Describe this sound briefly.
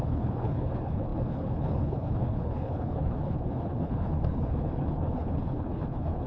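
Steady road and engine drone heard from inside a moving vehicle's cabin at highway speed: a low hum with a faint steady tone above it, unchanging throughout.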